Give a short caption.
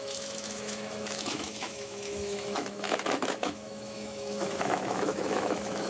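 Upright vacuum cleaner running with a steady motor hum, with rapid clicks and crackles throughout as small hard bits of debris are sucked off the carpet and rattle into the dust bin.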